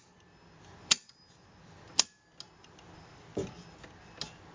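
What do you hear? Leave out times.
Circuit breakers in a home breaker panel being switched one after another.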